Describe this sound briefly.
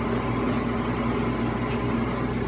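Steady low mechanical hum of a running appliance or fan, with a few faint clicks.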